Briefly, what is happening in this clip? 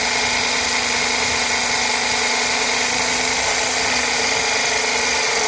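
Electric core drill boring dry through a granite countertop: the motor runs with a steady whine over the grinding of the bit.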